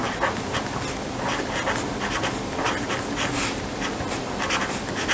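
A felt-tip pen writing on paper: faint, short strokes that come at uneven intervals as words are lettered.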